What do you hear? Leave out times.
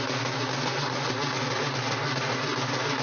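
Several two-headed barrel drums beaten together with sticks in a fast, dense, unbroken beat.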